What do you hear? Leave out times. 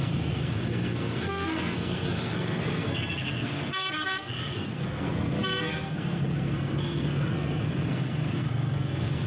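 Road traffic: a steady engine drone of passing and idling vehicles.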